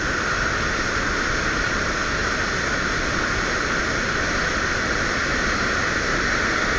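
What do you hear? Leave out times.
Steady hiss of rain falling and river water flowing.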